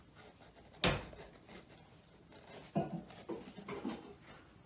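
Tabletop handling sounds as a glued, paper-covered license plate is picked up and worked by hand: a single sharp knock about a second in, then a few soft rubbing and tapping noises.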